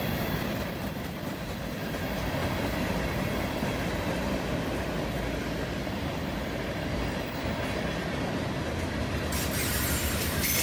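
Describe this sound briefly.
Freight train of tank cars and covered hoppers rolling past on a curve: a steady rumble of wheels on rail with clickety-clack.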